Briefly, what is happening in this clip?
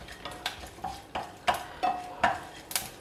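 Wooden spatula stirring groundnuts, dals and curry leaves in ghee in a kadai.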